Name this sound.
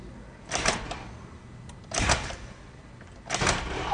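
car starter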